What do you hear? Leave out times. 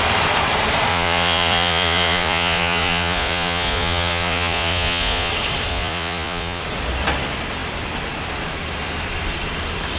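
Boeing 787-10 airliner's Rolls-Royce Trent 1000 jet engines: a steady jet roar through the approach, touchdown and rollout on the runway.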